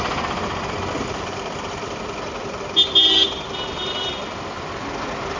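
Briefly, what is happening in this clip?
Street traffic, with vehicle engines running and a motorcycle approaching.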